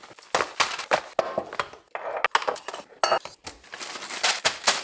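Groceries being unpacked onto a kitchen counter: bags and packaging rustling, with jars and bottles knocking and clinking as they are set down in quick, irregular succession.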